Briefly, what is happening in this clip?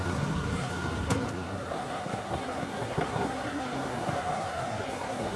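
Heavy vehicle driving on the road: steady engine and road noise with a constant whine.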